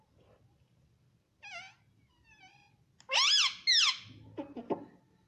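Indian ringneck parrot calling: a short call about one and a half seconds in, a few faint chirps, then two loud calls that rise and fall in pitch a little past halfway, followed by a few short sharp notes.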